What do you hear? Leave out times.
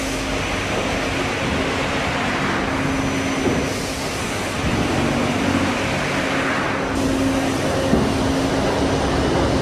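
Plywood mill machinery running: the steady noise and hum of a veneer peeling and conveying line.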